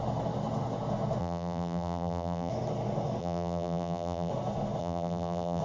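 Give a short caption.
Electric potter's wheel running with a steady motor hum while hands work the wet clay spinning on it.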